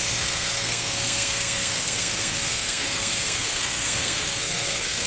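Steady running noise of a vehicle: a constant low engine hum under an even hiss, with no change in pitch or speed.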